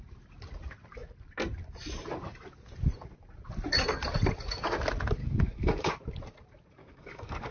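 Water sloshing and splashing around a small boat, with irregular knocks and clatter, busiest past the middle.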